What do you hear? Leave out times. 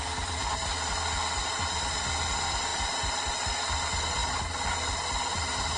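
Model vertical reversing steam engine, built to Elmer Verburg's design #38, running on steam from a small gas-fired vertical boiler: a steady mechanical running sound with a rapid low pulsing.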